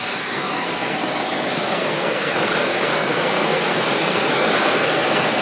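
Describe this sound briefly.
Air ambulance helicopter's turbine engines running on the ground: a steady rushing whine with a thin high tone.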